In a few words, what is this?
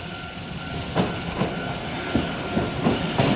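tram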